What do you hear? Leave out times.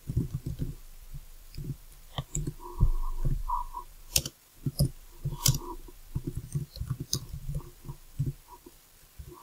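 Typing on a computer keyboard: a run of faint, irregular key clicks with short pauses between bursts.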